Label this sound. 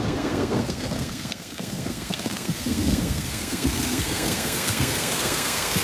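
thunderstorm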